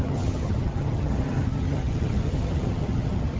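Street traffic: a loud, steady low rumble of vehicle engines that starts suddenly.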